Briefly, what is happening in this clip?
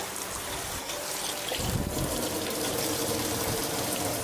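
Tap water running into a glass bowl of rice in a stainless steel sink while a hand swishes and rubs the grains to rinse them.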